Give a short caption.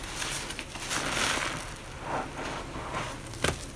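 Long foam sponge full of dish-soap lather squeezed and kneaded by hand in a basin of suds: wet squishing and crackling of the foam, swelling louder with each squeeze.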